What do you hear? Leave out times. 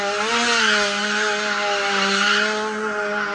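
KZ shifter kart's 125cc two-stroke engine running at high revs.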